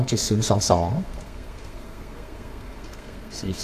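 A few faint computer mouse clicks and keyboard keystrokes as a number is entered into a spreadsheet, between spoken words.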